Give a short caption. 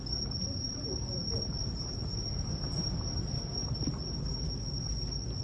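Crickets chirping in a steady, high, fast trill, over a low background rumble.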